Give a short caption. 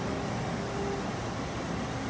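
Mori Seiki ZT1500YB CNC lathe running a cut with its coolant spraying, a steady wash of machine and coolant noise.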